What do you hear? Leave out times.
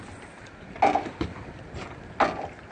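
Small waves slapping against a boat hull.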